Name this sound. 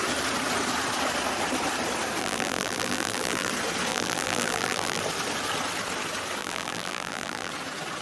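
stream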